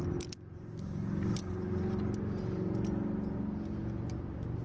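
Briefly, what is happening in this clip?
Metal climbing gear clinking and rattling: carabiners on the harness rack and the steel chains of the top anchor knocking together in scattered clicks.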